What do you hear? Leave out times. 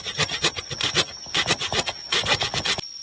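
Machete strikes on a green bamboo pole.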